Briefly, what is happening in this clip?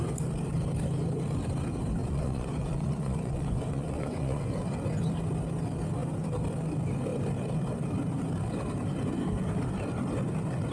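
Towboat's engine running steadily at low speed while it hip-tows a disabled 40 ft cabin cruiser alongside, a steady low drone.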